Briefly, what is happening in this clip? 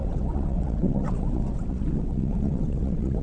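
Small boat under way on a lake: a steady low motor drone with water rushing along the hull, and wind on the microphone.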